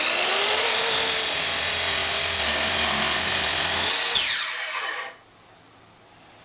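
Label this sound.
track saw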